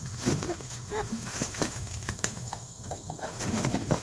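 Domestic hens coming to a pellet feeder: soft, low hen calls and a brief flutter of wings, with scattered taps and knocks on wood. The loudest knock comes right at the start.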